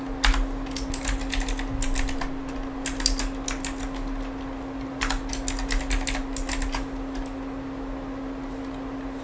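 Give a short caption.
Computer keyboard being typed on in three bursts of keystrokes.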